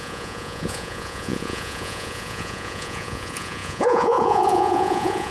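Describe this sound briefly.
A dog barking over and over.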